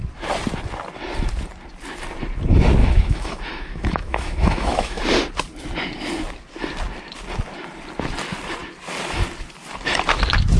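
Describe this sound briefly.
Footsteps crunching and brushing through dry scrub and stones.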